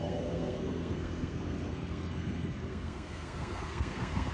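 Small motorcycle engine running on the move, with wind rushing over the microphone. The engine's note is plainest in the first second or so, then blends into the rush of wind and road noise.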